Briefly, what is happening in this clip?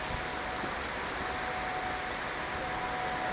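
Steady rushing of Torc Waterfall, water cascading over rocks into a pool.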